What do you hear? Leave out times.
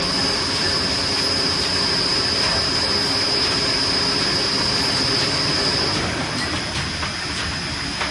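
Wool spooling machine running with a steady mechanical rattle and a high whine.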